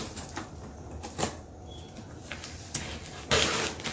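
Packaging being handled: a few light knocks and rustles, then a longer, louder rustle or scrape near the end as a box or bag is moved.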